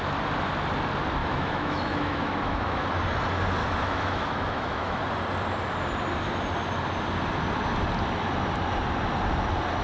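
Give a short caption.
Tatra 815 truck's diesel engine running steadily under load while towing an articulated Ikarus 435 bus, with road noise from passing traffic.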